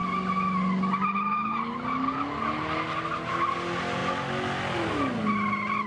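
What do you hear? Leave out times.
Car doing a burnout: engine held at high revs with the tyres squealing steadily.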